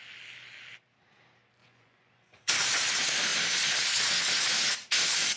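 Aerosol brake cleaner hissing through its straw into a spark plug hole for about a second. Then a compressed-air blow gun blasts the hole out, louder, with one long blast of about two seconds and a short second one.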